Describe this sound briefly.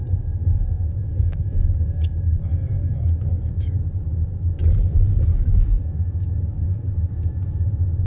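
Car cabin road noise.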